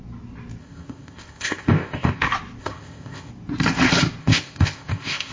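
Plastic clicking and rattling as a lid is handled and fitted back onto a protein powder tub, in two short bursts about a second apart.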